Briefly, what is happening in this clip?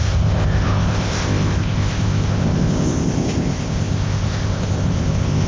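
Quad bike engine running at low, wavering revs while wading through a shallow river, with water rushing and splashing around the wheels.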